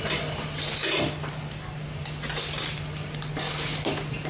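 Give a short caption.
Small kitchen knife peeling a raw potato by hand.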